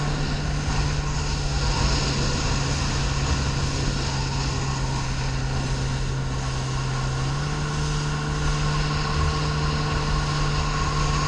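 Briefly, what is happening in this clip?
Yamaha watercraft engine running steadily at speed, with water rushing and spraying past the hull.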